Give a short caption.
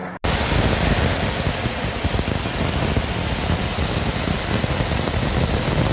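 Metal-bending press clicking as it works a steel strip.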